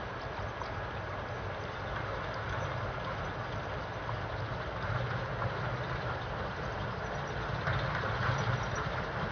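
Diesel shunting locomotive's engine running steadily at a distance as it comes slowly along the line, a low hum that grows a little louder near the end.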